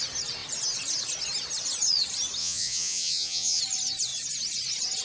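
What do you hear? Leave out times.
A colony of white-eyes (pleci) chirping and twittering together, many short high calls overlapping without pause.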